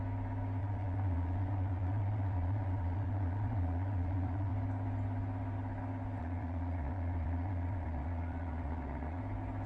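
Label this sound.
hum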